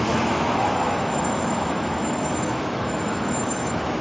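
Steady road traffic noise: an even rush with no distinct events.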